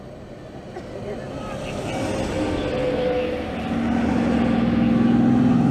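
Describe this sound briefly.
Motorcade vehicles passing on the highway.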